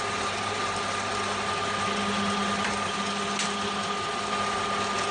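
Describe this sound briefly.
Old Hahn & Kolb metal-turning lathe running steadily with a constant whine, broken by four short, sharp clicks.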